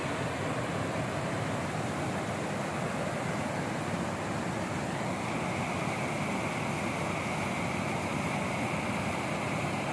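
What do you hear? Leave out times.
Rushing river water tumbling over rock rapids, a steady, even white-water rush.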